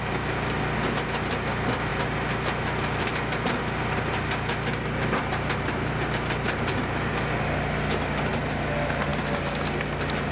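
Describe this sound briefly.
Small gas engine of a Wolfe Ridge compact commercial hydraulic log splitter running steadily under load while logs are split, with a few sharp cracks of wood giving way.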